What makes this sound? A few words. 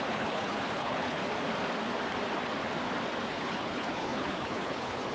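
stream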